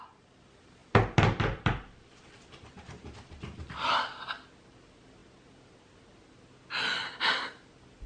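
A woman's excited, breathy gasps turning into muffled crying breaths near the end, with a quick run of about five knocks a little over half a second in.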